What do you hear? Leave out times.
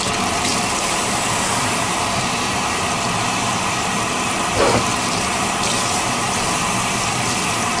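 Water running steadily from a handheld shower sprayer into a bathtub, hissing and splashing while a wet golden retriever is washed.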